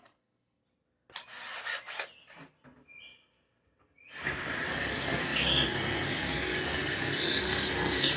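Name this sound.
cordless drill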